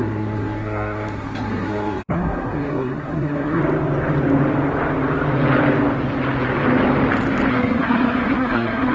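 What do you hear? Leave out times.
Avro Lancaster bomber flying over, its four Rolls-Royce Merlin piston engines droning steadily.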